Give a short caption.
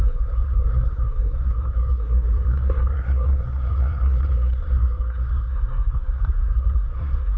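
Wind rushing over a wing-mounted camera's microphone on a hang glider in flight: a loud, steady rumble with a faint wavering whistle above it.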